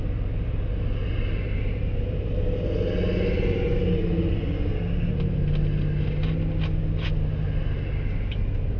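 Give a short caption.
The 2002 Mustang GT's 4.6-litre V8, fitted with long-tube headers and a straight-piped exhaust, idling steadily as a low rumble heard from inside the cabin.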